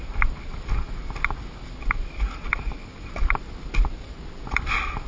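Footsteps of a climber in ski boots on steep rock and scree: a sharp click about every two-thirds of a second, with a louder click and a short scrape about four and a half seconds in.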